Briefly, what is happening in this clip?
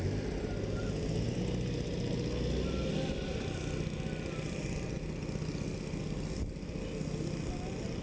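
A small engine running steadily at a constant pace, with faint voices in the background.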